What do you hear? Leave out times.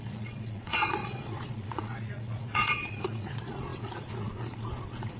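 A steel ladle stirring mutton in yogurt in a metal cooking pot, knocking against the pot with about six sharp ringing clanks. A steady sizzle of frying runs beneath, as the yogurt is stirred in until it melts.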